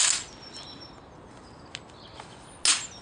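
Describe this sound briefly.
Sword blades clashing in a practice fight sequence.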